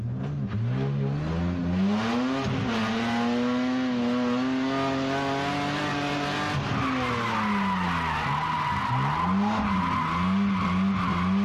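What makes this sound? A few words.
drift car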